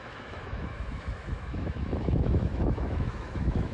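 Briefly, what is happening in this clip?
Passing train's rumble fading as it moves away down the track.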